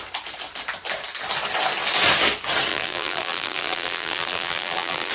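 Irregular crackling and rustling from handling a self-adhesive LED light strip, with the sharpest crackle about two seconds in.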